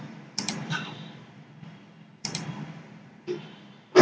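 A handful of faint computer mouse clicks, some in quick pairs.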